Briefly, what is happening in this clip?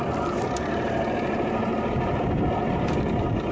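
A small boat's motor running steadily at low speed.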